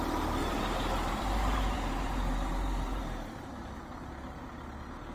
Sound effects > Vehicles
final bus 23
hervanta, finland, bus